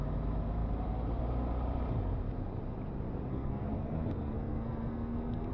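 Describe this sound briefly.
Benelli TRK 502's parallel-twin engine running on the road, rising in pitch several times as it accelerates, with steady wind noise over it.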